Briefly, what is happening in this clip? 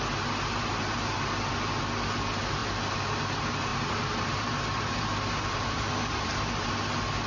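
Steady low machine hum over a constant rushing noise.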